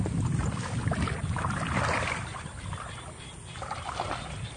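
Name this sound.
water splashing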